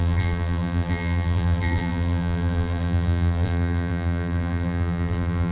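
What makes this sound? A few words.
diesel locomotive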